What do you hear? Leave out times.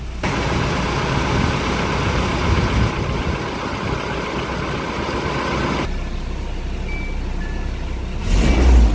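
Scattered clicks and jingles.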